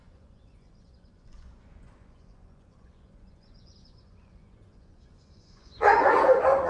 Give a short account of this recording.
Dogs barking in the morning, marking their territory.